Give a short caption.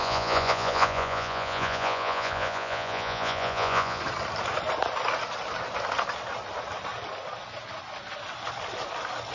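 Lego high-speed passenger train (set 60051) running on plastic Lego track, its small electric train motor whirring with the wheels on the rails.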